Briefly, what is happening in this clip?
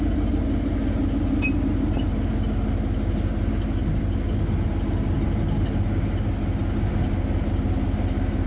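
Ford F-150 pickup's engine idling: a steady low hum heard from inside the cab.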